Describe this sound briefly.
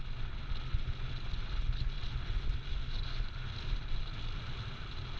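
Mountain cart rolling fast down a gravel road: a steady loud rumble of the tyres on gravel with many small jolts, and wind buffeting. The sound is muffled by the GoPro's waterproof housing.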